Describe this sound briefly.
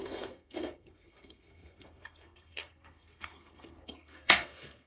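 Close-up eating sounds: wet chewing and slurping of juicy mutton momos (dumplings) and soup.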